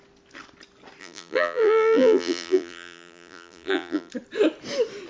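People chewing pickled ginger, with small wet mouth clicks, broken by a burst of laughter about one and a half seconds in and more short giggles near the end.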